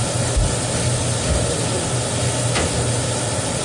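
A steady hiss with a few soft low thumps and a single brief click near the three-second mark.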